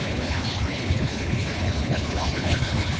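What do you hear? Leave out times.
Double-stack intermodal container train rolling past at steady speed: a continuous rumble and rattle of well-car wheels on the rails.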